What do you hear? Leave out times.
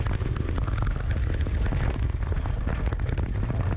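Loud, continuous rumble and crackle of wind and road vibration on the microphone of a camera mounted on a radio-controlled Traxxas Slash short-course truck as it drives over rough asphalt.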